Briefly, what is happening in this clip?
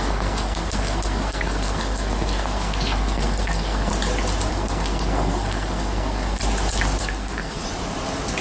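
A small dog eating from a bowl: faint, scattered clicks of licking and chewing.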